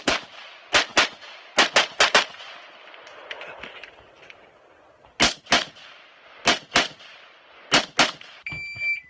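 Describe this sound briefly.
AR-15 rifle fired rapidly in quick pairs of shots, each sharp crack trailed by a short echo.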